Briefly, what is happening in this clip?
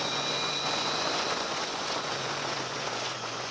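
Motorcycle engine under way.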